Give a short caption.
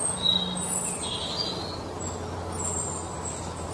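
Outdoor ambience of birds chirping and calling over a faint steady low hum.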